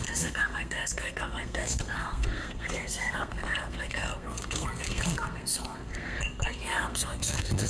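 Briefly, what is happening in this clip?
Fingernails tapping and scratching on a Versace Eau Fraîche perfume bottle, in quick, dense clicks.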